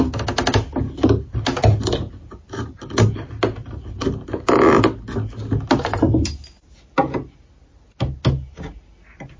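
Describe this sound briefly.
Carpenter's pincers and a flat blade prying a nailed wooden trim strip off an old wooden chest and pulling out its old nails. The sound is irregular clicks and knocks with scraping of metal against wood, in short bouts with brief pauses.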